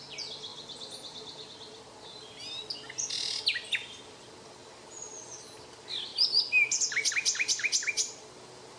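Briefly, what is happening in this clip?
Wild songbirds singing.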